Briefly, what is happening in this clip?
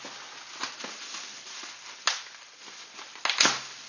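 Plastic packing wrap rustling and crinkling as it is unwrapped by hand, with a few sharp crackles.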